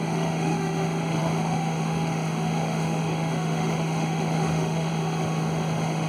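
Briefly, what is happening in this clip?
Cummins diesel engine of a Kenworth T800 tractor-trailer, heard from inside the cab, holding the truck back on a long downhill under engine brake.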